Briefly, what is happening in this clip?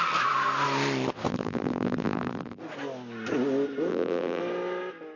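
Rally cars passing one after another at speed, engines revving high and dropping away between gear changes. The passes are split by short dips.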